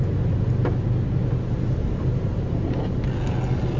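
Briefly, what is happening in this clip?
Car engine idling, a steady low hum heard from inside the cabin.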